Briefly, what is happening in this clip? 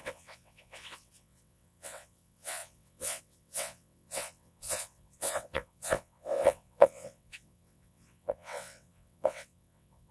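A large knife chopping through crisp lettuce onto a wooden cutting board.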